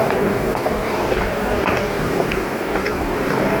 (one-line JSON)
{"title": "saint Vojtech Church, All Saints day", "date": "2011-11-02 18:01:00", "description": "inside the church during the celebration of the All Saints Day", "latitude": "50.08", "longitude": "14.42", "altitude": "206", "timezone": "Europe/Prague"}